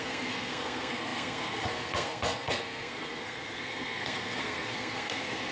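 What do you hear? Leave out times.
Ogbono soup boiling hard in a stainless steel pot, a steady bubbling hiss.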